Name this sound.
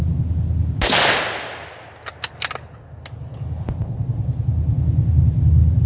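rifle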